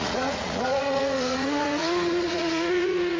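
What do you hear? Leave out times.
Lancia Stratos rally car's V6 engine at full throttle, revving up and falling back through gear changes as it comes past and pulls away on loose gravel.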